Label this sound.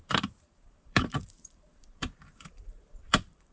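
tool blows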